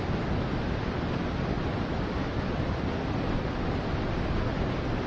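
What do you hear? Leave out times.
Steady rushing of river water flowing past, an even noise that stays level throughout.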